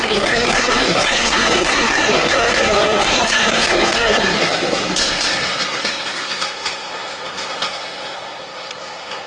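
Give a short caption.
Diesel locomotive under power hauling a passenger train past, its engine running with a high whistle that wavers in pitch.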